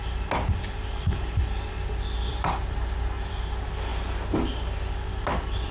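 Computer mouse button clicks: a few sharp single clicks a second or two apart, over a faint steady low hum.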